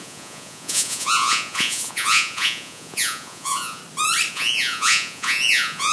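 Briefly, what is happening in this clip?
Dog chewing a squeaky ball.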